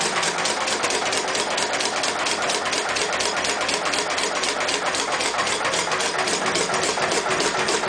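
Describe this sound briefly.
Lister CS stationary diesel engine running steadily on waste vegetable oil, with a rapid, even knocking beat.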